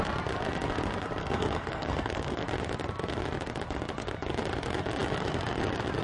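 Aerial fireworks going off in a dense barrage: many shells bursting together, with rapid crackling and popping from glittering crackle stars over a low rumble.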